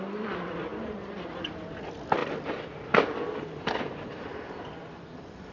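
Rally car engine running at a distance, with three sharp exhaust bangs a little over two, three and four seconds in.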